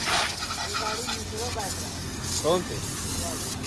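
Water jetting from a garden hose spray nozzle onto a motorcycle, a steady hiss, with voices talking now and then over it and a low steady hum underneath.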